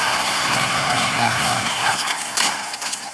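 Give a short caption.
Mahindra 605 tractor's diesel engine running under load while its rotavator churns through the soil, a steady hum with a wide grinding rush.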